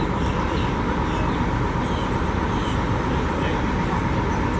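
Tour bus engine running steadily, a constant low rumble with a steady hum over it. A few faint, short high chirps come through on top during the first three seconds.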